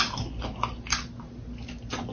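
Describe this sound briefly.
Close-miked eating sounds of a person chewing and biting pieces of pork and rice taken by hand.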